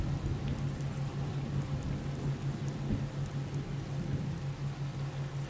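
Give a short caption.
Layered subliminal-audio track.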